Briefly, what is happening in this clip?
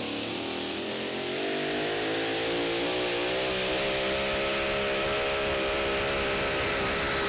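Super modified four-wheel-drive pulling truck's engine revving up.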